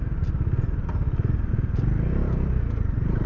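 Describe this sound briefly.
Bajaj Dominar 400's single-cylinder engine running steadily while the motorcycle is ridden, with a few light clicks over it.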